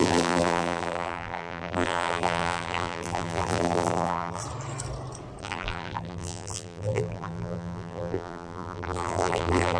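Small waves washing onto a pebble shore in repeated swells, the loudest just at the start, with scattered sharp clicks between them.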